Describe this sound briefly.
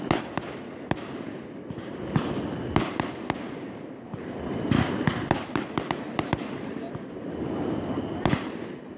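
Aerial fireworks shells bursting: a string of sharp bangs at uneven intervals.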